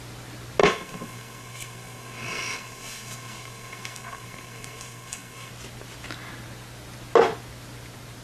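Two sharp knocks, about half a second in and again near the end, over a steady low hum with faint small clicks and rustles between.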